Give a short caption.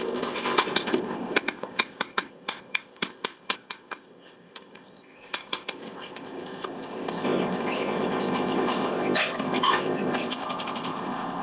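Metalworking shop noise cut together from short clips.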